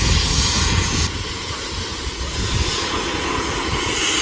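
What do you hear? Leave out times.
SteamRanger's double-headed Rx class 224 and 620 class 621 steam locomotives getting under way: a loud, steady hiss of escaping steam over a low rumble.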